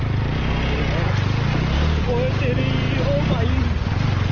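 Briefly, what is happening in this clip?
Single-cylinder engine of a TVS Apache 160 motorcycle running at low speed with a steady low rumble as the bike rides through a shallow flowing river, the front wheel splashing through the water.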